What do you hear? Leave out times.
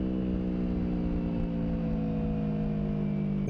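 Yamaha R25's parallel-twin engine through an aftermarket 3Tech Racing Evolution exhaust, heard from the rider's seat while riding.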